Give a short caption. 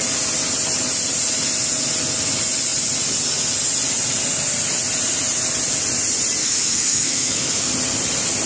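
CNC plasma cutter torch cutting steel plate.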